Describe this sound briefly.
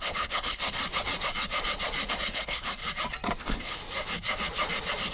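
Small folding hand saw with a wooden handle cutting through a seasoned hardwood branch, in quick, even back-and-forth strokes.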